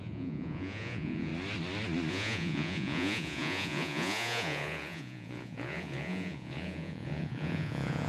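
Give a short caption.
Off-road dirt bikes racing, their engines revving up and falling back over and over as the riders work the throttle and shift, with more than one bike's engine note overlapping.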